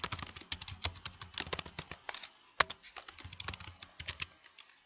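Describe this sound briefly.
Typing on a computer keyboard: quick runs of keystrokes broken by short pauses, with a few louder single key strikes.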